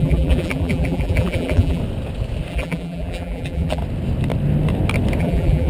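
Mountain bike rolling fast on a paved path: tyre and wind rumble with irregular sharp clicks and rattles from the bike.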